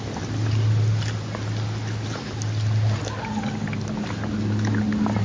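A low hum that swells and fades about once a second, with faint scattered clicks and rustles of children eating rice and curry by hand off leaf plates.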